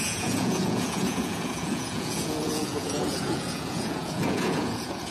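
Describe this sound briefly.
Tractor engine.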